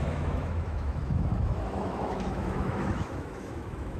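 Wind rumbling on the microphone outdoors: a steady low rumble without distinct events.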